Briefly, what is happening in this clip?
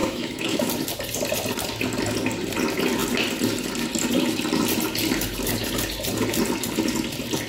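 Tap water running steadily into a kitchen sink, with small wet splashes and clicks as a cuttlefish is handled and cleaned over it.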